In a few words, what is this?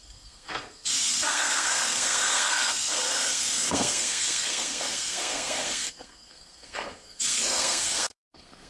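spray gun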